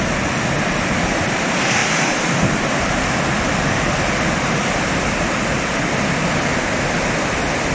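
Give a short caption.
Heavy ocean surf: large waves a couple of metres high breaking and washing in on a rough sea, heard as a steady, continuous rush of noise.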